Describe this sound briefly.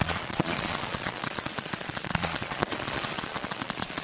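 Professional display fireworks.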